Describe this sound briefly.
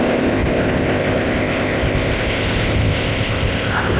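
Ocean surf breaking and washing onto the shore in a steady, continuous rush, with wind buffeting the microphone.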